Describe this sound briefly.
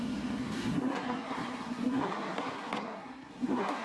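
Lamborghini Huracan LP610-4's naturally aspirated V10 idling and blipped again and again through a Fi Exhaust valved cat-back exhaust. Each rev rises and falls quickly back to idle, with a few pauses at idle between bursts of blips.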